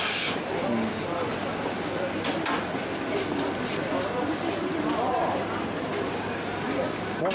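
Busy kebab-counter sounds: metal serving spoons scraping and clinking in steel food trays as a wrap is filled, with one sharp click about two and a half seconds in, over a low background of voices.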